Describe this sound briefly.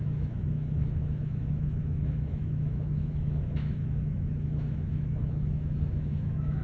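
Steady low background hum, with a few faint scratches and taps, consistent with a bearded dragon's claws pawing at a painted door.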